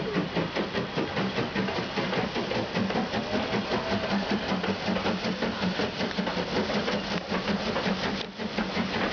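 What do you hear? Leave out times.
Steam locomotive working a passenger train away from the station, its exhaust beating in a steady rhythm over a continuous hiss.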